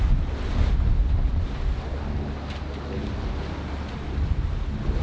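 Strong wind buffeting the microphone over the rush of the sea on the deck of a sailing catamaran under way, with a few sharper gusts early on and about two and a half seconds in.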